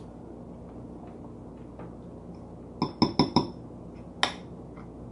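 Metal fork clinking against a glass plate: a quick run of four clinks about three seconds in, then one more about a second later, with a few fainter taps before.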